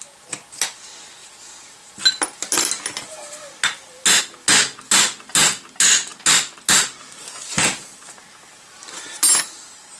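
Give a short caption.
Hammer blows on the steel spindle of an old Datsun truck's front suspension, knocking the kingpin loose.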